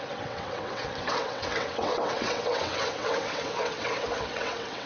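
Soy sauce, sugar and water sauce heating in a wok with a steady hiss, stirred with a wooden spatula that scrapes and knocks against the pan a few times in the first few seconds.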